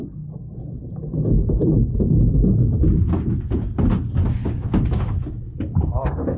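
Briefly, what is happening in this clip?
A large mahi-mahi thrashing and thumping against the fiberglass deck and fish box as it is shoved into the in-deck fish hold.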